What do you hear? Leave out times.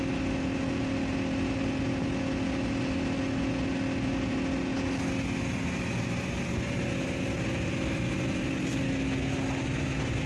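Steady drone of running industrial machinery with a constant low hum, broken by a few short clicks.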